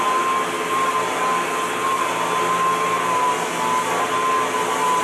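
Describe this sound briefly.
Handheld rotary sander with a foam sanding pad, an angle-grinder-type machine, running under load as it sands a surfboard.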